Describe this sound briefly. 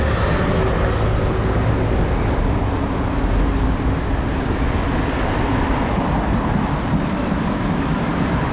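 City road traffic noise: passing vehicles and a steady low rumble.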